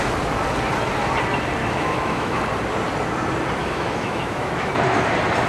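Steady outdoor noise of boat engines running on the water, growing a little louder about four and a half seconds in.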